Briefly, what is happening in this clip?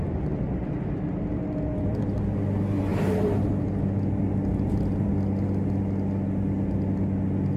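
Motorway traffic noise.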